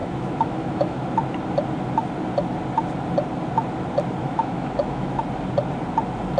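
Renault Megane E-Tech's turn-signal indicator ticking in the cabin, an even tick-tock of about two and a half clicks a second alternating a higher and a lower click. The parking assistant has switched the indicator on itself as it begins an automatic parking manoeuvre.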